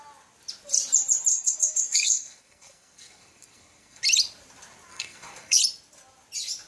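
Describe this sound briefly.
Caged lovebirds singing.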